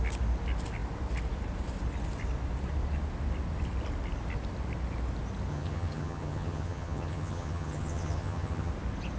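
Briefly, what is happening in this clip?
Male mallard duck quacking, over a steady low rumble.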